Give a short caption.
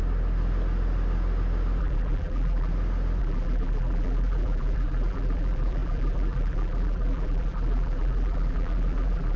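Farm tractor's diesel engine running steadily, with no revving, just after an oil and filter change: it is run for a couple of minutes so the fresh oil fills the lubrication circuit and new filter before the level is checked again.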